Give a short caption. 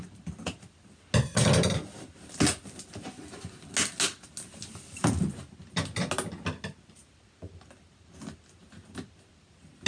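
A cardboard shipping box being worked open by hand, with irregular scraping, tapping and ripping of cardboard and packing tape. A few of the ripping noises are longer and louder.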